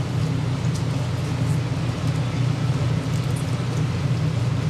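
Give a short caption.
A steady low rumble with a hiss over it, unchanging throughout, and a few faint ticks here and there.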